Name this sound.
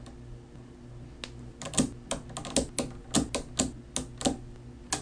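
magnetic balls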